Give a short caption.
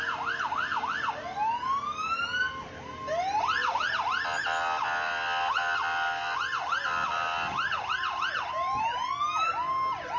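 Several fire truck sirens sounding at once as the trucks pass close by: fast repeating yelp sweeps overlapping slower rising-and-falling wails, with a lower tone that sinks slowly in pitch throughout.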